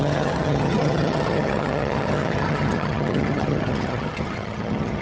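Wind rushing on the microphone over a motor vehicle's engine running steadily, the engine fading after about two seconds.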